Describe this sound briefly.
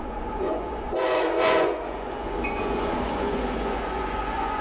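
CSX freight train.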